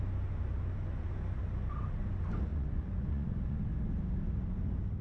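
Single-engine piston airplane's engine and propeller running steadily, a low drone heard inside the cockpit, fading out near the end.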